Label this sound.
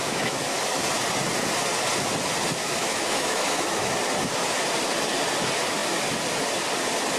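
wind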